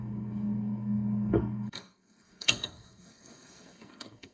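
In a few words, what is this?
household handling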